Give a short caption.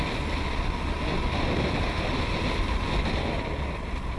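Yamaha PW80's small two-stroke single-cylinder engine accelerating hard on a top-speed run.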